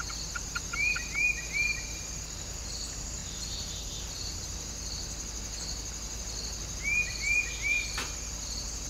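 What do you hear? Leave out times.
Steady high insect chorus of crickets, with an even, regular pulse of chirps.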